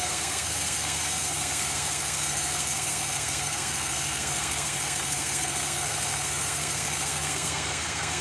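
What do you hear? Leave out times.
Sawmill band saw running steadily, its blade cutting lengthwise through a mahogany log under a continuous machine drone.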